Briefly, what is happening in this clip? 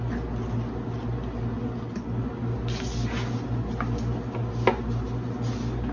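Steady low hum throughout, with light kitchen handling noises over it.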